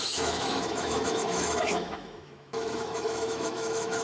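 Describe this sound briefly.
Drill press running with a steady motor hum while its bit cuts into a small piece of metal square tube held by hand.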